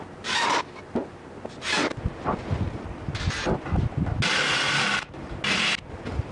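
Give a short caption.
Cordless drill run in a string of short bursts, drilling holes and driving screws, with quieter gaps between.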